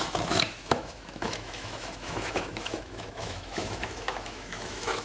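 Cardboard scraping and rubbing as a boxed kitchen scale is slid out of a corrugated shipping box, with a string of small knocks and crinkles and one sharp click about half a second in.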